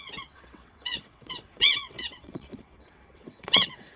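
Squeaky dog toy being chewed by a Pomeranian puppy, giving about six short squeaks, the loudest near the end.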